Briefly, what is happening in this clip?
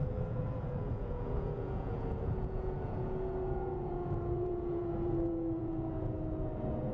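Keio 8000 series electric train running, heard from inside the passenger car: a steady rumble of wheels on rail with the traction motors' whine slowly falling in pitch as the train slows.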